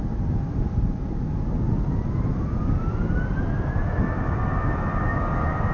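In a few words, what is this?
jet engine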